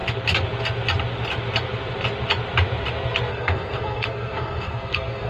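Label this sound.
hydraulic jack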